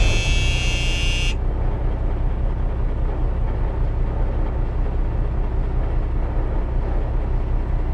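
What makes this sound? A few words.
vehicle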